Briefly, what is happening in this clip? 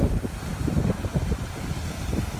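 Wind buffeting the phone's microphone.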